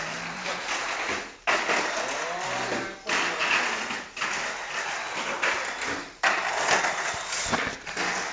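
Tamiya mini 4WD car with a Light-Dash motor running laps on a plastic three-lane track: a dense, high-pitched running noise of motor, wheels and rollers against the track walls, breaking off abruptly a few times.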